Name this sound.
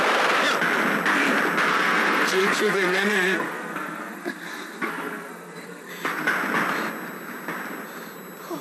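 gunfire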